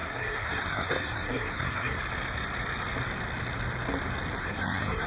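Small solar-heated Stirling engine with a glass hot-end chamber running on its own as it is left to run down: a steady whirr with a few faint ticks.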